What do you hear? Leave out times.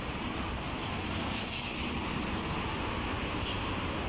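Steady outdoor background noise.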